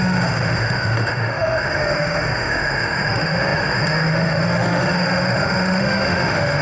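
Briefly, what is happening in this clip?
Triumph Tiger Explorer's three-cylinder engine running while under way, mixed with wind and road noise, picked up by a bike-mounted dash camera's microphone.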